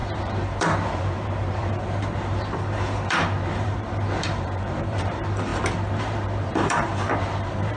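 Small metal hardware set down one piece at a time on a wooden board, each landing as a short sharp knock: one about half a second in, another a few seconds later, and two close together near the end. A steady low hum runs underneath.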